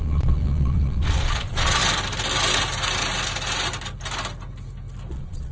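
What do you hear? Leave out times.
Tow vehicle's engine idling steadily.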